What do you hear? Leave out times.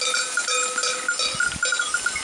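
Bells on a grazing flock of sheep tinkling and clanking irregularly.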